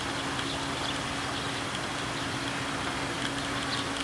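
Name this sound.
ambient noise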